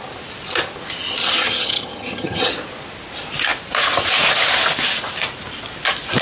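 Plastic cover film on a diamond painting canvas being handled and peeled back off the adhesive, rustling and crackling in several stretches with a few sharp clicks in between.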